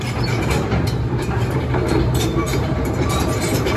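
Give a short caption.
Caterpillar 320E L hydraulic excavator running: the diesel engine holds a steady hum while the boom and arm are worked.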